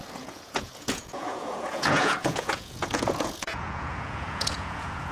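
BMX bike riding on concrete: a few sharp knocks and clatters of the bike landing on the park, a loud scraping rush of tyre noise, then a steady low rumble from about two thirds of the way in.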